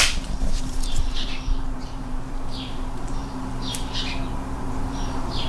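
Small birds chirping in short, repeated calls over a steady low hum.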